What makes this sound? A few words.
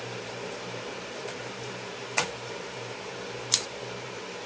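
object handling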